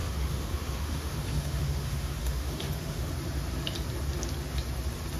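Tofu, egg and sweet potato leaf fritters sizzling steadily in hot oil in a small frying pan, with a few scattered pops, over a low hum.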